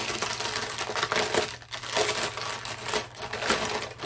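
Plastic packaging crinkling and rustling as a bundle of bagged diamond-painting drills is handled, with a few short breaks.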